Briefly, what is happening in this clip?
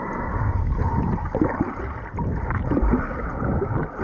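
Muffled underwater water noise picked up by a camera held underwater while snorkeling: churning, gurgling water movement with irregular low thumps and knocks, all dull and bass-heavy with little treble.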